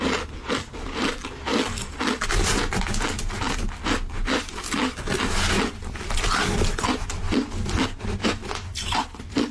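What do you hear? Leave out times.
Close-miked crunching and chewing of mouthfuls of shaved ice: a dense, continuous run of crisp crunches and crackles.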